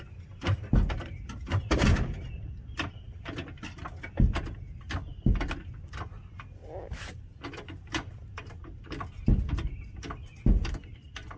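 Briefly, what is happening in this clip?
Irregular knocks and metallic clatters.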